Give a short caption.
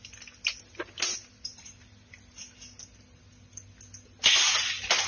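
Hot cooking oil in a frying pan sizzling and spitting just after fried fish is lifted out. The sizzle fades into scattered sharp pops.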